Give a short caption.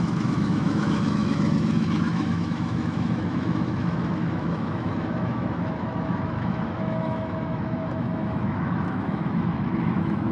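Freight train rolling away: the rumble of its rear diesel locomotive and the cars on the rails, steady and slowly fading.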